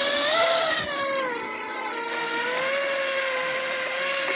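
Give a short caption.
Twin electric propellers of a small radio-controlled rescue boat running under power.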